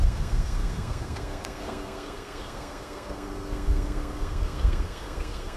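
Honeybees buzzing around an open hive, a few steady drones in the low-middle range, over a low rumble. A single sharp click comes a little under one and a half seconds in.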